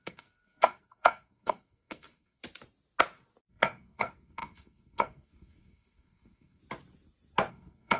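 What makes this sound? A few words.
cleaver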